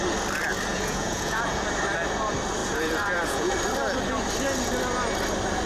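Several people talking indistinctly over a steady low hum of engines.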